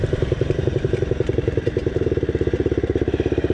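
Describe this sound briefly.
Yamaha YZ85 two-stroke dirt bike engine revving hard across open ground, its pitch climbing and dropping again and again through the gears.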